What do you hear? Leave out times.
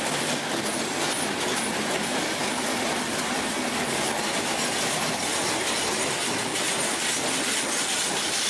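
Loaded freight train's hopper cars and boxcars rolling past, a steady, loud rumble and rattle of steel wheels on the rails.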